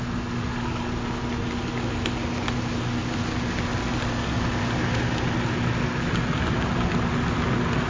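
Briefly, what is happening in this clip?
HO scale model freight train running on its track: small wheels clicking over the rail joints over a steady hum.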